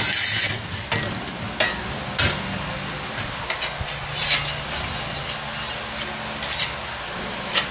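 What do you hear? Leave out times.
Thin stainless-steel plates of a flat-pack camping grill clinking, tapping and scraping against each other as they are handled.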